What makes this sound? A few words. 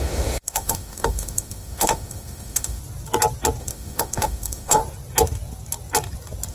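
wood fire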